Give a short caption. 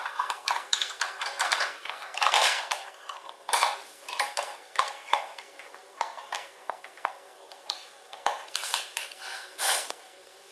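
Small hard plastic Playmobil toy pieces clicking and clattering as they are handled and set into a toy airliner's cabin, in irregular flurries of sharp clicks with short pauses between.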